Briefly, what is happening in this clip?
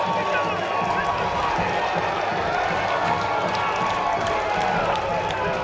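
Ballpark crowd noise after a grand slam: a steady din of many voices shouting and cheering at once, with no single voice standing out.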